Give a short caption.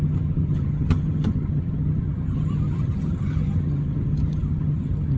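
Wind buffeting the microphone in a steady low rumble, with a few sharp clicks and knocks as a hard-shell rooftop tent on a 4WD is pushed closed.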